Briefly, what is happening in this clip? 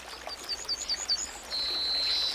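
Flowing stream water rushing steadily over rocks.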